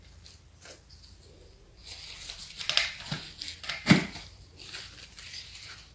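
Rustling and crinkling as gloved hands handle lettuce seedlings and press them into potting soil, with two soft knocks in the middle, the second the loudest.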